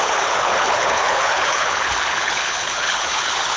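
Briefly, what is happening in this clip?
Water splashing steadily down a garden rock waterfall, falling over several small stone-step drops into a shallow stream.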